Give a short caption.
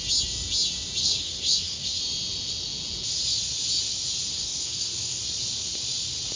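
Cicada calling.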